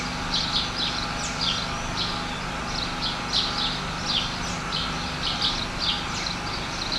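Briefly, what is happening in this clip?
Small birds chirping.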